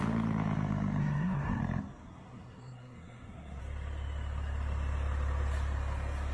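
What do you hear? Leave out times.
A semi truck's engine compression brake (jake brake) firing as the truck comes down the road and passes.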